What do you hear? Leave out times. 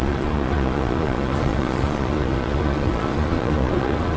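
Scania K320UA articulated bus heard from inside the passenger cabin while it drives: its diesel engine and road noise.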